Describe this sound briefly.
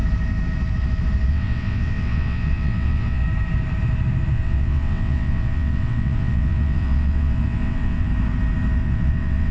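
Helicopter engine and rotor running: a loud, steady low rumble with a steady high whine throughout.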